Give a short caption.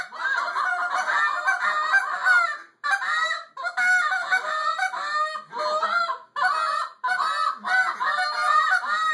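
Several hand-held goose calls blown at once, a fast, overlapping string of honks that breaks off briefly a few times.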